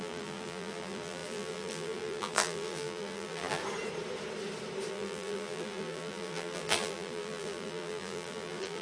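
Air fryer running steadily with a fan hum while it cooks, and two light clicks, about two and a half and six and a half seconds in.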